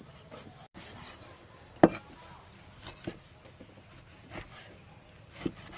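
Meat cleaver chopping raw pork on a wooden chopping block: a handful of separate knocks of the blade against the board, the loudest about one and a half seconds in.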